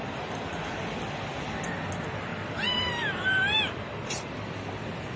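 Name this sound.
cat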